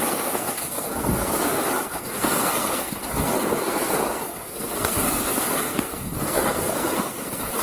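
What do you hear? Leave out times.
Wind rushing and buffeting over the microphone of a skier's body-mounted camera during a fast descent, mixed with skis scraping and chattering across firm, rough spring snow through the turns.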